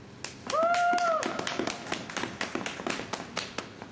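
Sparse applause from a small crowd: separate sharp claps, a few a second, that start about half a second in and thin out near the end. Just before a second in, one voice gives a short, high-pitched shout.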